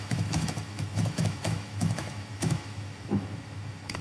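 Typing on a computer keyboard: quick, uneven key taps, faint, with two sharper clicks near the end as the short chat message is sent.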